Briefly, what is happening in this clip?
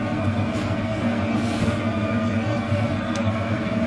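A steady electrical or mechanical hum of several fixed tones, with faint scraping and a couple of light knocks from a silicone spatula stirring flour and egg in a plastic mixing bowl.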